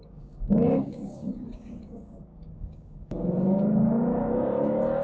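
Ford Mustang GT's 5.0 V8 through its factory active exhaust in track mode, with the resonator deleted: a short loud rev blip about a second in, then from about three seconds in a steady note that climbs in pitch as the car accelerates.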